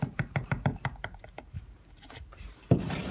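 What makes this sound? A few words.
mallet and chisel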